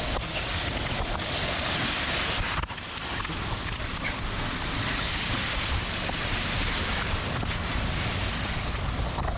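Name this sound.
wind noise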